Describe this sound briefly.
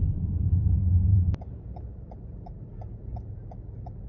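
Road noise inside a moving car.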